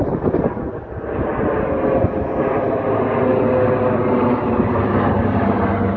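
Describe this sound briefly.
Saab 2000 turboprop passing low overhead on approach, its two Rolls-Royce AE 2100 turboprops with six-bladed propellers making a steady drone with a propeller hum.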